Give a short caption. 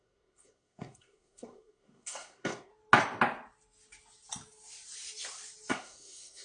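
A few knocks and clinks of a glass and dishes being handled on a kitchen counter.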